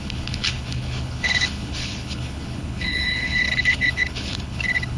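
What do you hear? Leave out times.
Metal detector giving short, repeated high beeps as metal in the dug soil comes near it, signalling the buried target. Between the beeps, soil and roots crackle and scrape as they are pulled apart by hand.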